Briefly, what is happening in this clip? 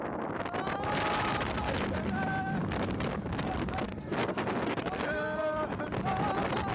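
Riders screaming and yelling on a steel roller coaster, the Demon, over the train's running rumble and rushing wind on the microphone.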